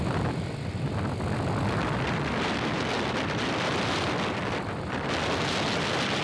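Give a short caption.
Steady rush of wind on the microphone mixed with the drone of a running vehicle, heard from a moving vehicle, swelling and easing a little without a break.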